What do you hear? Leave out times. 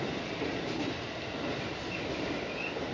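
JR East 205 series electric train running along the line, heard from inside the front car: steady rumble with wheels knocking over rail joints.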